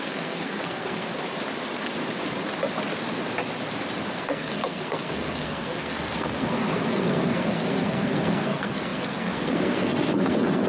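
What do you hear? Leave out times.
Dried red chillies frying in oil in a steel pan: a steady sizzle with scattered pops and crackles.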